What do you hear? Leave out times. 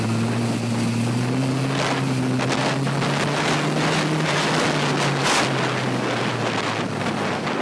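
Engine of a stripped-out banger race car heard from inside the cabin, its pitch rising and falling with the throttle through the corners. Several sharp knocks and rattles from the bodywork break in, with wind buffeting the microphone.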